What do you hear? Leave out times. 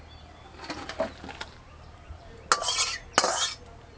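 A metal spoon clinking and scraping against a metal wok (kadai) as cooked lentil dal is scraped out into a steel bowl.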